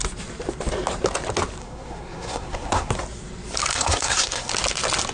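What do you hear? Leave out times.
Trading cards and hard plastic top loaders being handled on a tabletop.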